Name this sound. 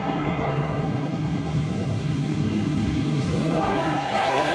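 train horn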